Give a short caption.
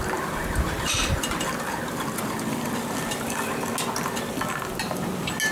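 Dishes clinking as small bowls, a teapot and a plate are set down and moved about on a stone table: scattered light clinks and taps.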